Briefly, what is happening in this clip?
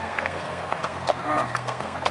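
Brown bear eating a heap of green grapes: a string of wet chewing, smacking and crunching clicks.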